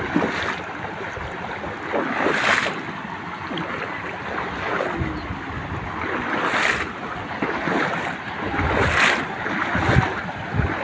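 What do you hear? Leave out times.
Steady rush of water pouring over a small cascade into a shallow creek, with gusts of wind on the microphone.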